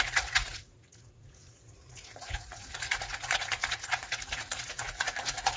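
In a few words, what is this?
cream stirring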